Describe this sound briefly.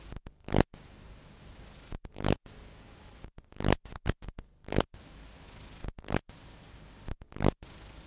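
Videotape playback noise.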